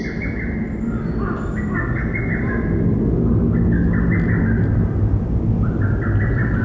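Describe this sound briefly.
A wild songbird singing, repeating short warbled phrases.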